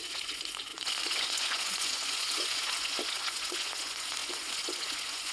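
Sliced onions sizzling in hot oil with whole spices in a kadai, a steady frying hiss that swells about a second in as they are stirred with a metal spatula, with light scrapes and clicks against the pan.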